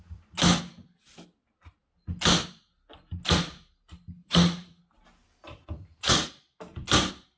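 Milwaukee M18 FUEL cordless narrow crown stapler firing staples into a plywood cabinet top. Seven sharp shots come about a second apart.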